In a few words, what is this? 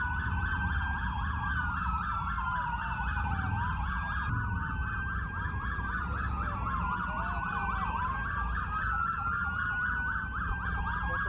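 siren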